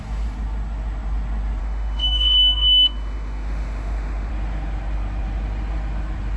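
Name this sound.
car warning chime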